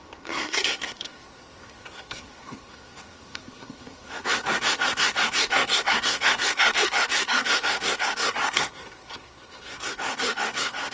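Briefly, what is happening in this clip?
Hand saw cutting through a freshly felled green maple log in fast, even strokes.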